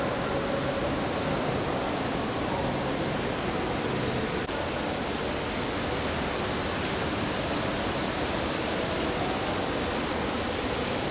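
Indoor fountain's water splashing and falling, a steady loud rushing noise.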